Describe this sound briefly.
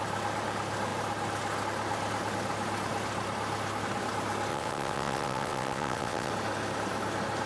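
Cessna 172's piston engine and propeller running steadily at low power while taxiing, heard from inside the cabin.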